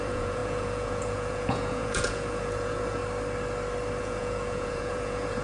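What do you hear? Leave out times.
Lock pick working the pins of a brass six-pin euro lock cylinder under tension.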